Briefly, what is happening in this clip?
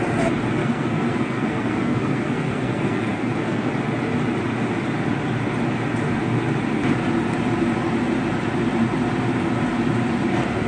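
Batter-coated paneer sticks sizzling and bubbling as they deep-fry in hot oil in an iron kadai, over a steady low rumble, with a few small pops from the oil.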